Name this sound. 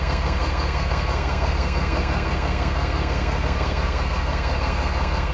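engine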